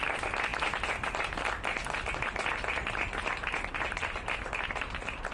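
A small group of people applauding by hand, the claps thinning out and fading toward the end.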